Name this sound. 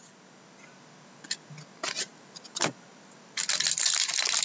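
card pack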